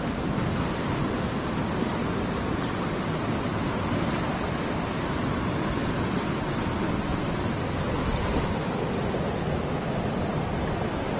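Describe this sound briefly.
River rapids rushing over bedrock ledges and around boulders, a steady rush of white water.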